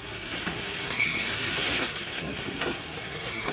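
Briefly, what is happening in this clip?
Freight train of boxcars rolling past, steel wheels squealing off and on in high thin tones over a steady rumble and the clatter of wheels on the rails.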